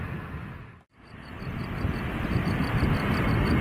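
Distant rumble of an Airbus A321's jet engines on the ground. It fades out to silence about half a second in and fades back in, growing louder. After the fade-in, a high chirp repeats about four times a second over the rumble.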